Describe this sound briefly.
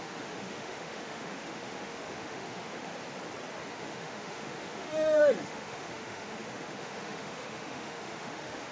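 Shallow rocky river rushing over stones, a steady rush of water.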